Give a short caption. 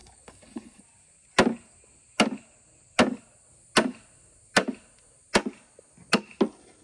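Chopping.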